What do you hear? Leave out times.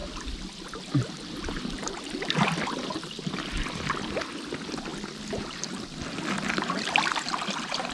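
River water splashing and trickling.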